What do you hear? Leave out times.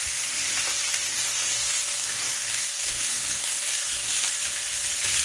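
Sous-vide-cooked steak searing in a hot ridged grill pan over a gas flame: steady sizzling with a few small crackles.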